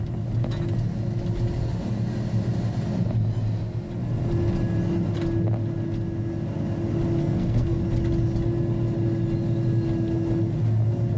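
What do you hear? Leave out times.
Diesel engine of a log-loading forestry machine running steadily under load as its hydraulic boom and grapple handle logs.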